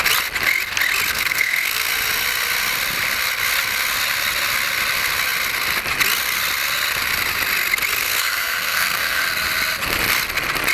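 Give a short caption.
Traxxas E-Revo VXL electric RC truck driving over grass, heard from a camera mounted on the truck: its brushless motor and drivetrain whine, rising and falling with the throttle, over a constant noisy hiss with many small knocks.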